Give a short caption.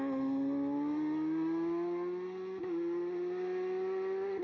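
Race car engine running hard on a hillclimb.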